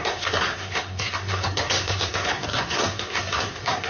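A tarot deck being shuffled by hand: a quick, irregular run of card clicks and flicks.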